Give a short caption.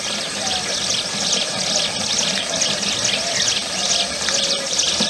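Morning bird chorus: many small birds chirping in a dense, continuous high chatter, with a few lower, short whistled calls now and then.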